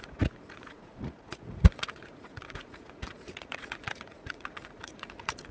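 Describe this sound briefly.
Round plastic typewriter-style keycaps being pulled off and pressed onto a mechanical keyboard's switches by hand: irregular clicks and clacks.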